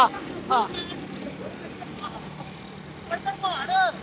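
Steady low drone of a vehicle in motion, with engine hum and road noise heard from on board. A man's voice is heard briefly at the start and again near the end.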